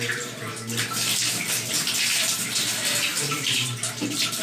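Water running from a tap into a washbasin, with irregular splashes as cupped hands scoop water and splash it onto the face.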